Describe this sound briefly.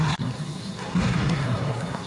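Table tennis rally: the ball clicking sharply off the paddles and table at irregular intervals, a few hits leaving a short high ring, echoing in a large sports hall.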